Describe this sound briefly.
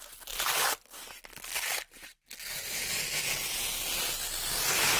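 Velcro strips being peeled off a hook-and-loop board.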